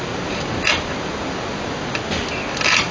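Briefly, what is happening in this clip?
A strip of velcro being handled.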